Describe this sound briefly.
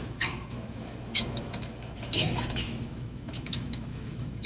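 Clear plastic clothes hangers clicking and clattering against a wire gridwall and against each other as garments are lifted off the display, with some fabric rustling. The clicks are irregular and scattered throughout.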